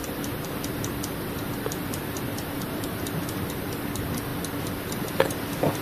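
Junghans wall clock movement's balance escapement ticking faintly and quickly, about five ticks a second. It runs with too little balance amplitude and, in the repairer's view, catches on something from time to time. A few light knocks from handling the movement come near the end.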